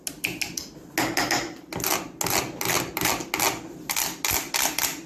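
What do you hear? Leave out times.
A hand playing a sound collage of folded paper fans, glass gems and wooden craft sticks: fast runs of dense clicking and tapping.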